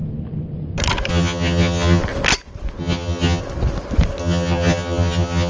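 Quick footsteps crunching over wet, patchy snow and old grass, with the rustle of clothing and gear, starting about a second in after a quieter moment. One loud sharp knock comes about two and a half seconds in.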